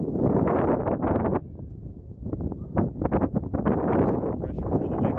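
Gusty wind blowing loudly on the microphone, easing for about a second midway and then picking up again.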